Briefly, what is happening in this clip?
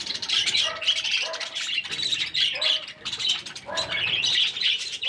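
A flock of budgerigars chattering, chirping and squawking while feeding on seed.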